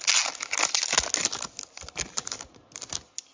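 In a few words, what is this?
card pack wrapper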